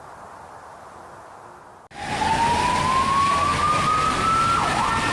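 Siren of a police car winding up, one tone rising slowly in pitch over city traffic noise, which starts suddenly about two seconds in. Before it, only a faint low hiss.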